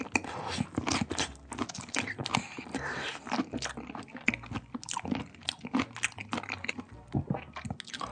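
Close-miked chewing of a mouthful of gamtae seaweed wrapped around raw shrimp and salted pollock roe: a dense run of small mouth clicks and smacks.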